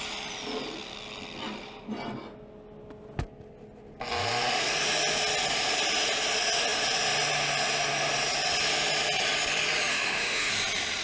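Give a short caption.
Angle grinder with a wire wheel spinning up and scrubbing welded steel tubing to clear weld spatter.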